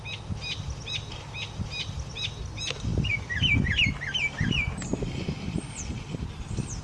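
Several birds singing and chirping: a short call repeated about twice a second, then a run of quick downward-sliding notes and higher whistles, over a low rumble with soft irregular thumps.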